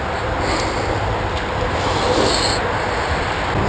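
Steady outdoor background noise: a low, continuous rumble under a faint hiss, with no distinct events.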